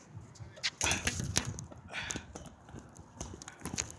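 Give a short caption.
Irregular knocks and clicks of a phone being picked up and handled close to its microphone.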